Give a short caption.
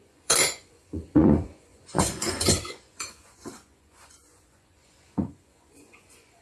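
Metal spoon and fork clinking and scraping against ceramic plates while egg and tuna are scooped out.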